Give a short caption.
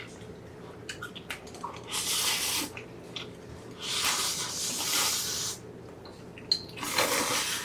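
Bibim-myeon noodles slurped in three long, loud slurps.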